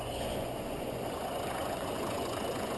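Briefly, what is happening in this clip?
An engine running steadily, a loud low rumble with no change in speed.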